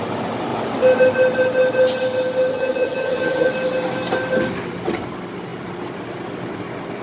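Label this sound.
subway train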